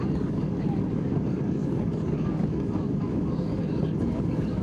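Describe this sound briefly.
Airbus A319's twin jet engines at takeoff thrust, heard from inside the cabin over the wing: a loud, steady noise through the takeoff roll and lift-off.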